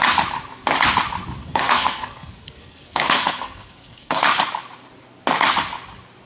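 Gunshots from another shooter on the range: six single shots at uneven intervals of about a second, each with a short echoing tail.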